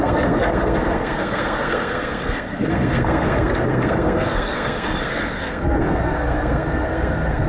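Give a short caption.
A diver breathing underwater through a regulator.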